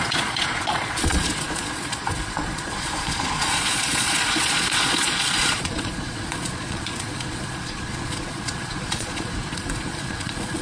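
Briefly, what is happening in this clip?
Home cooking sounds: food sizzling in a frying pan, with utensils clattering.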